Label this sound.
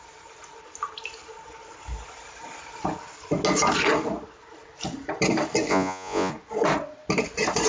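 pot stirring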